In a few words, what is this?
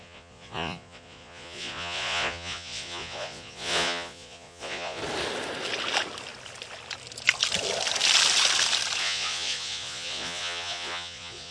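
water splashing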